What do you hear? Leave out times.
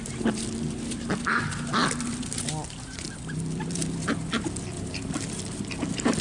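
Goats, ducks and Kunekune pigs feeding on corn on the cob: many short crunching and knocking sounds.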